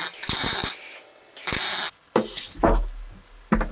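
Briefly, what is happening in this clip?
MIG welder laying short tack welds on a steel rifle receiver.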